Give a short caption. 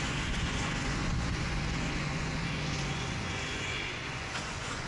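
Motor vehicles passing on a village road, engines running, with a steady low rumble of traffic.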